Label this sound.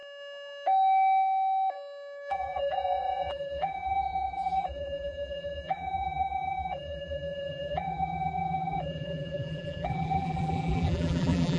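crossing alarm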